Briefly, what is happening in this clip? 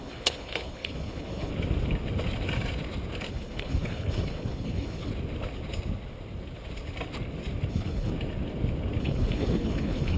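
A mountain bike being ridden fast along a dirt trail, heard from a camera carried on the bike or rider. There is a low rumbling rush of tyres and air that swells and fades with speed, and a few sharp clicks and knocks of the bike over bumps.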